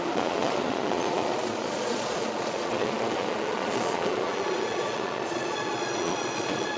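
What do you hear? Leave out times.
JR Kyushu 415 series electric multiple unit running in along the platform.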